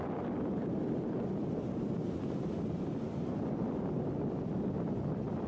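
Steady wind buffeting the microphone over the wash of surf breaking and running up the beach.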